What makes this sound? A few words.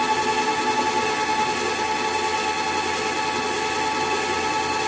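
electric motor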